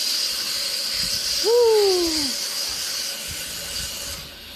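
Pressure-washer foam lance spraying active foam onto an electric scooter: a steady hissing spray. About two seconds in, a short falling vocal exclamation rises over it, and the spray grows quieter near the end.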